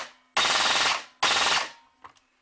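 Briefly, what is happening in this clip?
Krytac Mk18 airsoft electric gun firing on full auto: four short bursts.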